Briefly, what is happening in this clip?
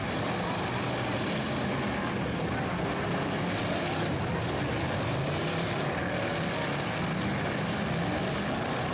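Several stock car engines racing on a dirt figure-8 track, overlapping and revving up and down as the cars accelerate and back off through the turns.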